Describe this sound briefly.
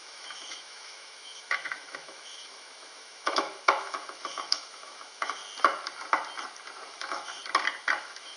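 Small Phillips screwdriver turning screws into an aluminium computer case: faint, irregular ticks and scrapes of the driver tip in the screw heads and the metal parts shifting.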